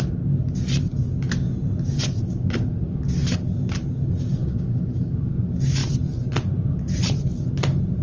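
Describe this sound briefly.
Pokémon trading cards being slid and flipped one after another in the hands, a string of short, irregular papery swishes over a steady low hum.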